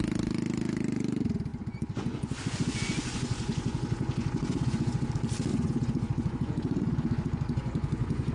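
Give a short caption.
A vehicle engine idling with a fast, even pulse.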